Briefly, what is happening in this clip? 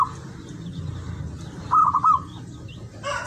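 Zebra dove (perkutut) cooing.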